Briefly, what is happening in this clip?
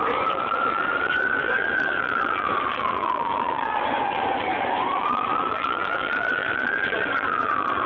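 Emergency-vehicle siren wailing.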